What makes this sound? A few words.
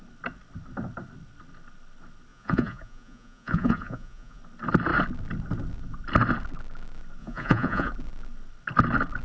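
waves on hull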